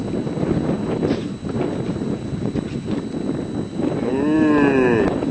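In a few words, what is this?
calf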